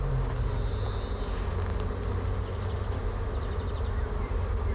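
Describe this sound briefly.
Honeybees buzzing steadily around an open-air hive. A small bird's high chirps and quick trills come over it several times.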